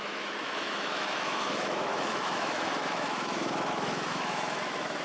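A motor vehicle passing by, its engine and road noise swelling for a few seconds and easing off near the end.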